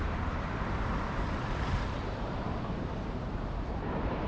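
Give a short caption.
Road traffic: cars driving past on a city street, a steady rush of tyre and engine noise that swells and fades as they pass.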